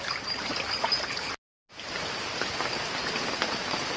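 Shallow rocky stream running with light rain falling: a faint steady hiss of water with scattered soft drip ticks. The sound drops out to silence for a moment about halfway through.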